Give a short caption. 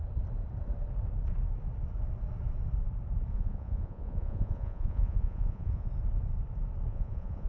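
Wind rushing over the microphone of a camera mounted on a hang glider in flight: a steady low rumble of airflow that never lets up.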